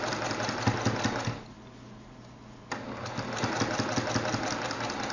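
Domestic sewing machine stitching through fabric, a faint, fast, even run of needle strokes that stops after about a second and a half and starts again about a second later.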